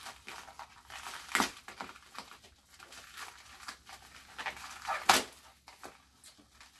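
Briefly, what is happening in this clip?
A paper mailing envelope being handled and torn open.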